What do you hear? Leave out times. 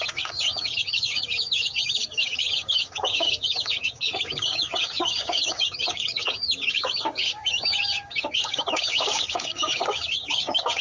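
A brood of young chicks peeping continuously, many high calls overlapping without a break.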